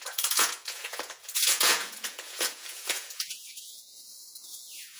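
Bubble wrap being pulled off and crinkled by hand: a run of sharp, crackly rustles over the first two seconds, then quieter handling that dies down near the end.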